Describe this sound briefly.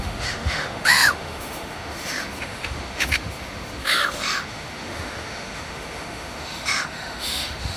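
Silver gulls calling: short harsh squawks scattered through, about nine in all.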